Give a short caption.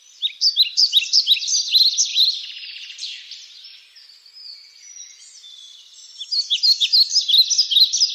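Birdsong.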